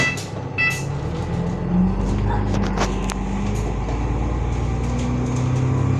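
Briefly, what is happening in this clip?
Inside an Alexander Dennis Enviro500 MMC double-decker bus.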